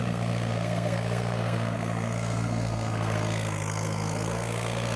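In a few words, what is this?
diesel engine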